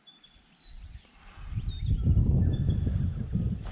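Birds chirping in short, falling notes. From about a second in, a low rumble builds and stays loud through the second half.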